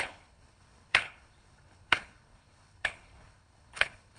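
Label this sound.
footsteps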